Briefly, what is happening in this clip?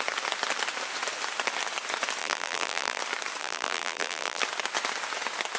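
Heavy rain falling steadily: a dense, even patter of drops on surrounding surfaces.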